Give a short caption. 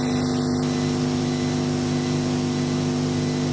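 Steady electrical hum with a buzz of evenly spaced overtones.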